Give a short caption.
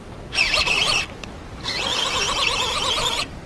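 Baitcasting reel being cranked in repeated bursts with short pauses as a hooked largemouth bass is reeled in, the gears giving a fast ratcheting whir.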